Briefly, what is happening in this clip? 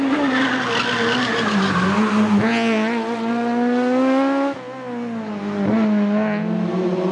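Hillclimb race cars accelerating hard uphill one after another, among them a BMW E34 5 Series saloon and a widened VW Golf Mk2. The engines rev high and drop in pitch at each upshift, repeatedly through the passage.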